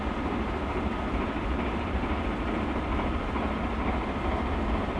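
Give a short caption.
Steam locomotive hauling a short freight train of box vans, its working exhaust growing steadily louder as it approaches.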